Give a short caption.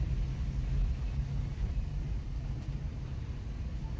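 Car moving in slow traffic on a wet road, heard from inside the cabin: steady low engine and road rumble.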